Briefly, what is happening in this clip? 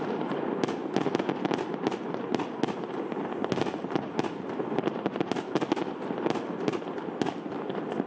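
Fireworks display.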